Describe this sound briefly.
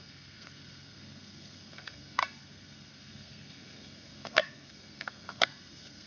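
Sharp clicks and snaps as hands work the plastic control housing of a Vanquish 540 metal detector.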